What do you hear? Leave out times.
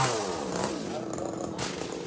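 Chainsaw running: revved briefly.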